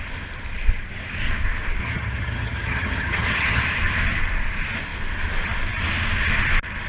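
Skis hissing and scraping through fresh powder snow at speed, with wind buffeting the helmet camera's microphone; the sound swells in the middle and stops abruptly near the end.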